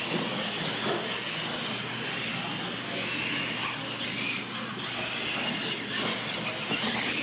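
Retro radio-controlled monster trucks racing across a smooth concrete floor: a steady high whine from their electric motors and gearboxes, with tyre noise on the concrete.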